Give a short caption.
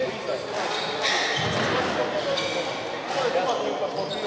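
A squash ball being struck and hitting the court walls: an irregular series of sharp knocks, with voices talking in the background.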